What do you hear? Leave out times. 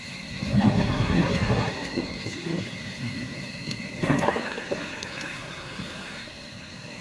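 A scuba diver breathing on a regulator underwater.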